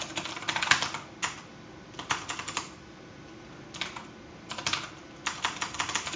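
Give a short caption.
Typing on a computer keyboard: bursts of rapid keystrokes separated by short pauses.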